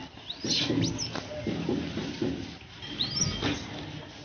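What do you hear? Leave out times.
Short, high-pitched squeaky chirps from a small animal or bird, repeated in a few clusters.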